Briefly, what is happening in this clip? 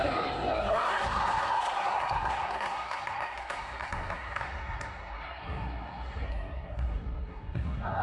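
Basketball game in an echoing sports hall: the ball bounces and shoes knock on the wooden court, under voices calling and shouting.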